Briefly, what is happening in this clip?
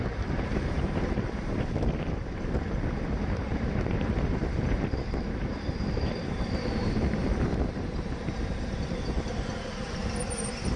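Wind rushing over a bicycle-mounted action camera's microphone, with tyre and road rumble, as a road bike rides fast in a racing pack at about 35 mph.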